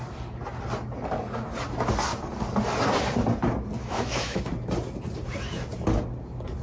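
A large roll of insole leather being handled and unrolled: rubbing, crinkling and flapping of the hide, with one sharp slap about five and a half seconds in as it is laid down.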